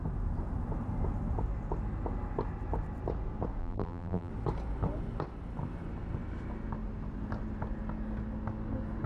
Mariembourg, Rue de lAdoption, Abandonned Employment house - le FOREM abandonné
Couvin, Belgium, July 2011